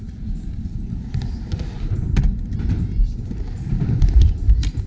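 Skateboard wheels rolling down a skatepark ramp, a low uneven rumble with several sharp clacks along the way.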